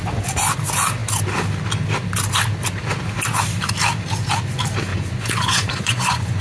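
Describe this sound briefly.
Powdery ice crunching and crackling in irregular bursts as gloved hands squeeze and crumble a lump of it, over a steady low hum.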